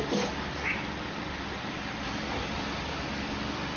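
A short cry that falls in pitch, with a sharp click, in the first half second, followed by a steady low background hum.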